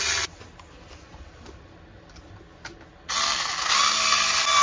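Black & Decker cordless electric screwdriver running in two bursts: the first stops about half a second in, and the second starts about three seconds in. It is backing out a screw under an RC truck's rear bumper.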